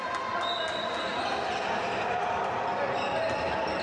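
A handball bouncing on an indoor court floor amid voices in a sports hall, with a couple of brief high-pitched squeaks.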